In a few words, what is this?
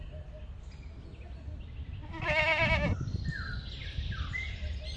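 rooster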